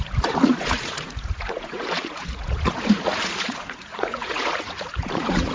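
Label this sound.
kayak paddle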